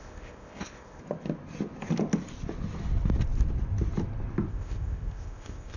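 Hard plastic air filter housing of a 2017 Nissan Sentra knocking and clicking as it is pushed and worked into its seat, with its tabs sliding into their slots: a run of sharp taps and clicks, and a low rumble about halfway through.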